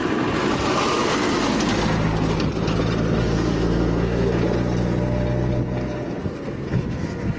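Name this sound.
vehicle engine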